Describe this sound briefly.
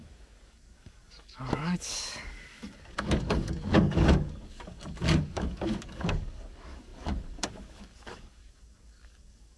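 Work on the front grille panel of a Volkswagen van.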